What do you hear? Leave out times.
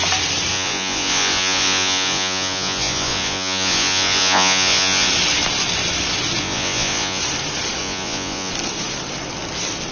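Vegetable pancake batter sizzling on a hot, lightly oiled iron tawa as it is poured and spread with a steel ladle.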